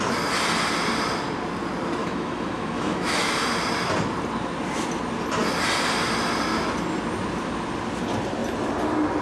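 Keikyu 2000-series electric train heard from behind the cab: a steady rumble with three short hisses of air, each about a second long. Near the end a few sharp clicks as the train begins rolling over the points.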